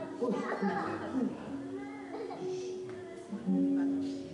Bolulla - Province d'Alicante - Espagne
Cinéma en plein air
Ambiance 2
ZOOM F3 + AKG 451B
Comunitat Valenciana, España